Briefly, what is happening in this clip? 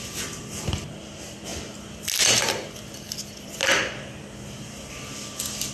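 Scattered knocks and clatter of parts being handled.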